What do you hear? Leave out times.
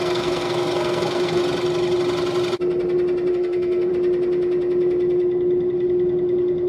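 Wood lathe running with a steady motor hum while a turning tool cuts the inside of a dry butternut bowl, the shavings coming off in a dense scraping rush.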